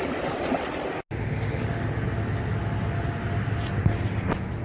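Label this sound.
freight train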